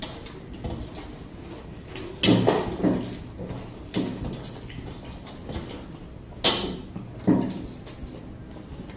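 Eating sounds from two people eating rice and chicken curry by hand from metal plates: a low background broken by several short, sharp noises, the loudest about two and a half seconds in and again about six and a half seconds in.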